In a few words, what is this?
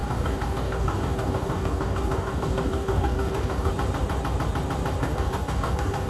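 washing machine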